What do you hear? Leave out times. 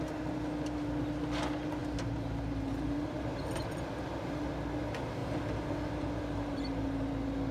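Caterpillar excavator's diesel engine running steadily, its pitch dipping and recovering as the hydraulics take load, with a dump truck's engine idling under it. Now and then there are sharp knocks as earth and stones drop into the steel truck bed.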